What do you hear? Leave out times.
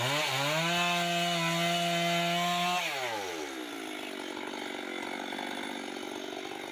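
Stihl MS 382 two-stroke chainsaw.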